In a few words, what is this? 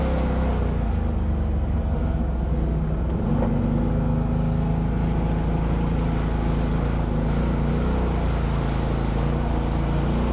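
UTV engine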